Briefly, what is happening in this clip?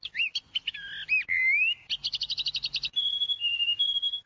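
Rainbow lorikeet calls.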